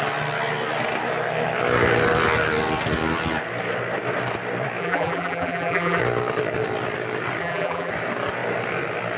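Motorcycle engines running hard as riders circle the vertical wall of a wall-of-death drum, the engine note swelling and fading about every four seconds as they come round.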